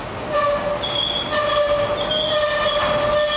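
Freight train tank cars rolling past with their wheels squealing. A steady high-pitched squeal sets in and grows louder about half a second in, with a higher squeal coming and going over it, above the rolling rumble of the cars.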